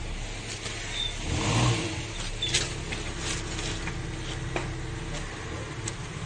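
Steady engine hum of a nearby motor vehicle that swells briefly about one and a half seconds in, with a few light metallic clicks as small gearbox parts (the synchro hub's lock keys and ring) are pressed into place by hand.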